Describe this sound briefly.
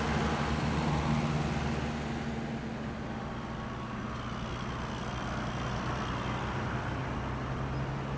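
Tractor engines running as a line of tractors drives by on the road, the sound swelling and fading as each one passes.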